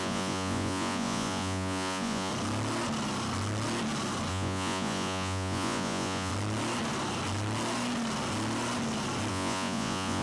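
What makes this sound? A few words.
truck exhaust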